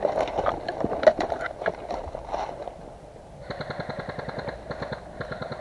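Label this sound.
airsoft gun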